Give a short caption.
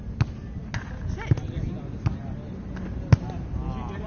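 Volleyball being struck by players' hands and forearms during a rally: a series of about six sharp slaps at uneven intervals.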